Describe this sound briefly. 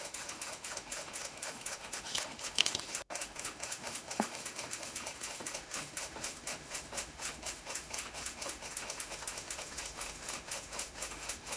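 Rapid, steady clock ticking, with a few louder sharp clicks as metal nippers pull the dial's small fasteners.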